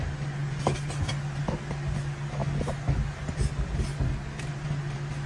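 Cleaver knocking on a thick round wooden chopping block while chicken gizzards are sliced: a string of irregular sharp chops. Under them runs a steady low hum.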